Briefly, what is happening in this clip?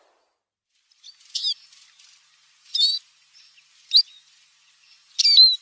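Eurasian siskin calling.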